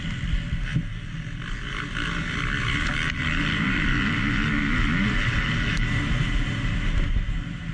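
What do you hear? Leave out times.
2019 KTM SX-F 250 four-stroke single-cylinder motocross engine being ridden hard, the revs rising and falling as the throttle opens and closes, with wind noise on the microphone.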